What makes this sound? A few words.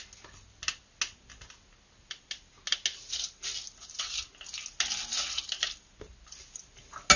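spatula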